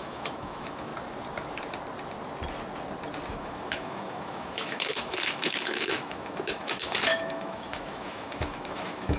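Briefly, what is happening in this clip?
Plastic piping bag crinkling and a spatula clicking against it and its cup as thick chocolate batter is scraped off into the bag.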